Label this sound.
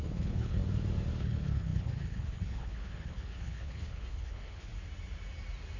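rumble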